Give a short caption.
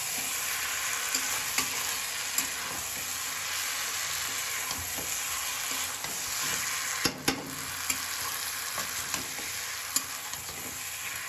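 Cauliflower, peas and masala sizzling in oil in a kadai while a flat metal spatula stirs and scrapes through them.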